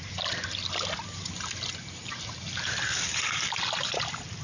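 Hands groping through shallow muddy water, with small irregular splashes and sloshes. A high chirp repeats a few times a second in the background.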